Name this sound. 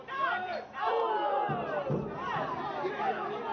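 crowd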